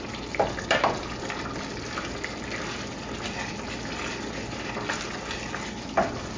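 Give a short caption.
Stew simmering in a stainless steel pot as it cooks down, bubbling faintly while a wooden spoon stirs it through.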